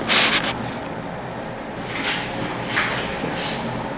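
A man's short, sharp breaths through the nose, four or five quick hissy puffs, while he holds flexed poses.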